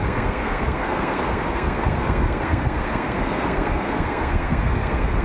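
Steady rushing of a fast river's rapids, mixed with low wind rumble on the microphone.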